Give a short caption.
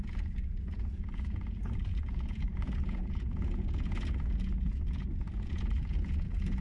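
Daewoo Tico's small three-cylinder engine running as the car drives over a rutted dirt track, heard from inside the cabin: a steady low drone with many clicks and rattles from the jolting body and loose items.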